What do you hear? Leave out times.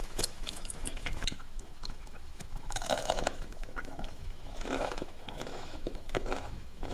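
Close-up eating sounds of crispy fried food (twigim).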